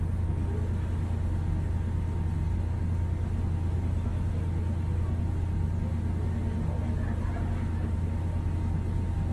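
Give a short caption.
Passenger ferry's engine droning steadily underway, a deep even hum with a wash of wind and water noise, heard from the open deck.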